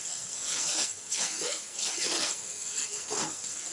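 Plastic packaging rustling and crinkling in a handful of short, irregular bursts as it is handled.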